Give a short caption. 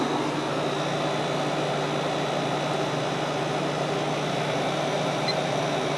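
Fedders 7500 BTU window air conditioner running with its fan on high: a steady rush of air over the compressor's hum.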